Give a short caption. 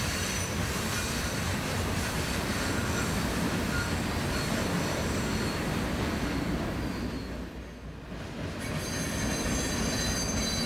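Manifest freight train of tank cars and covered hoppers rolling past, a steady rumble of wheels and cars with high, thin wheel squeal that comes and goes as the train works through the curve.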